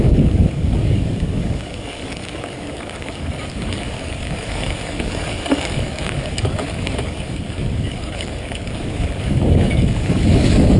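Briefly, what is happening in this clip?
Mountain bike riding over a sandy dirt trail: wind rumbling on the microphone, with the small rattles and ticks of the bike over rough ground.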